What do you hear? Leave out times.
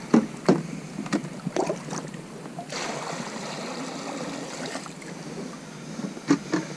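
Kayak on the water: water swishing around the paddle and hull.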